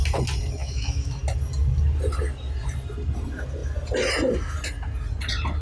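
Room noise of a press-conference table and its cloth being put back in place: a steady low rumble with scattered small knocks and rustles, and a short, louder noise about three and a half seconds in.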